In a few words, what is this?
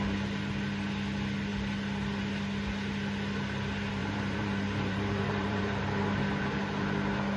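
washing machine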